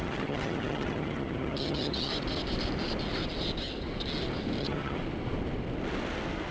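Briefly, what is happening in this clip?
Wind buffeting an action camera's microphone in flight under a tandem paraglider.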